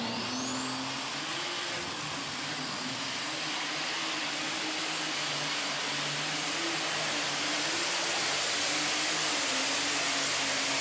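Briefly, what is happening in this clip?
John Deere superstock pulling tractor at full power under load, pulling the weight sled.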